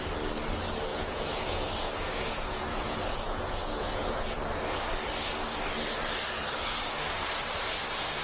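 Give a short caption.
Fairchild SA-227AT Expediter's twin Garrett TPE331 turboprops running at taxi power: a steady drone with propeller whine.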